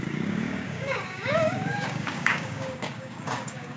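People talking, in words the transcript does not catch, over a steady low rumble, with a couple of short knocks in the second half.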